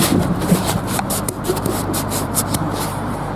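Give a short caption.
Handling noise from the recording phone: a run of scratchy rubbing and scraping as it is covered or moved against fabric, over a low steady hum.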